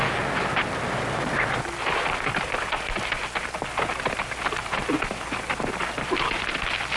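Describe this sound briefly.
Horse galloping.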